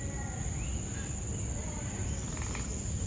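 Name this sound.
birds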